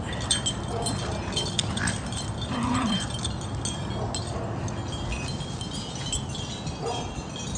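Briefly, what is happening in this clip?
Two puppies play-fighting, giving a few faint whines and grumbles, over scattered faint high tinkling.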